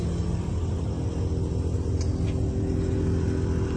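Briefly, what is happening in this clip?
Onboard air compressor of a Ram 3500 tow truck running, a steady mechanical drone with no break.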